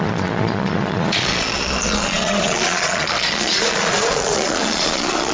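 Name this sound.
water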